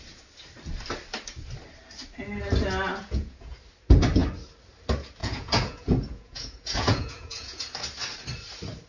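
Canned goods and packages being set onto pantry shelves: a series of knocks and clinks, with one heavier thud about four seconds in.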